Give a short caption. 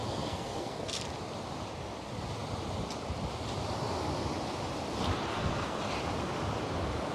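Wind and waves rushing steadily, with wind buffeting the microphone.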